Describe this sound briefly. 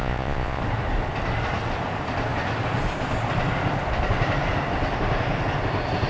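A five-car E531 series electric train running past, its wheels rumbling steadily on the rails.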